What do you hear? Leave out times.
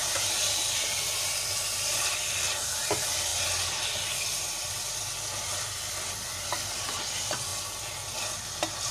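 Onion, tomato and spice masala sizzling in hot oil as it is stirred and fried with a spoon: a steady sizzle with a few light clicks of the spoon against the pan.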